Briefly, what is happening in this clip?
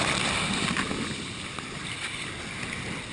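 Rushing water and breaking surf heard through a surfer's waterproof action camera, with many sharp splashes and knocks as spray and water strike the camera housing.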